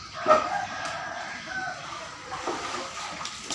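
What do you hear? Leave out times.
Water sloshing and splashing in a plastic basin as fish are washed by hand.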